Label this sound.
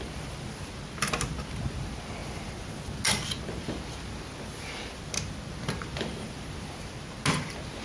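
hand handling parts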